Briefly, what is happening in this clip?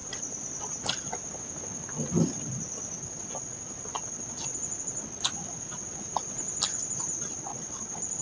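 A steady high-pitched insect trill, typical of crickets, runs throughout. Over it come scattered soft clicks and smacks of close-up eating: chewing, and fingers mixing rice on a plate.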